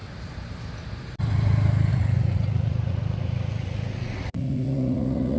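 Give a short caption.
Motorcycle engines accelerating through a hairpin bend, pitch rising as each bike pulls away; several passes are cut together.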